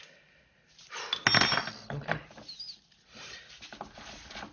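Steel hand tools, a bearing puller and a combination wrench, clanking and clinking on a wooden workbench as they are handled and set down. About one and a half seconds in comes a cluster of loud clanks with a short metallic ring, followed by quieter clatter.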